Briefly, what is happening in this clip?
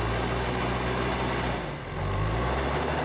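JCB backhoe loader's diesel engine working hard as the front loader bucket pushes soil. The revs drop and climb again several times.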